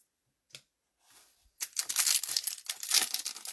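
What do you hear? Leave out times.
Trading card pack wrapper being torn open and crumpled by hand.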